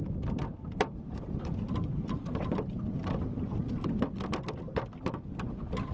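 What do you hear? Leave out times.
Steady low rumble of wind on the microphone, with a dense scatter of irregular sharp ticks and taps.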